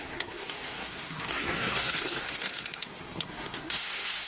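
Fishing reel drag clicking in a quick run of ratchet clicks as a deep-diving coalfish takes line, followed near the end by a loud burst of hiss.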